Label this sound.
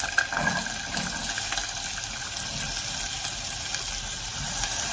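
frying food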